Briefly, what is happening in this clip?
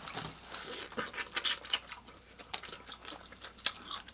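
Close-miked chewing and biting of fried chicken: wet mouth smacks and sharp little clicks at an uneven pace.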